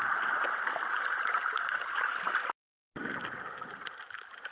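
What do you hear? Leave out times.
Muffled underwater water noise picked up by a camera held below the surface.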